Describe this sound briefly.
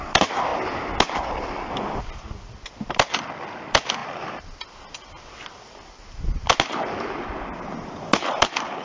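Shotguns firing at flying ducks.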